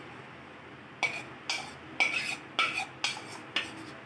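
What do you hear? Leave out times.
Steel spoon stirring custard mix into hot milk, scraping and clinking against the bowl and the aluminium saucepan.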